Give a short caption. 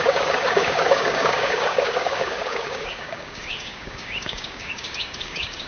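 Woodland ambience.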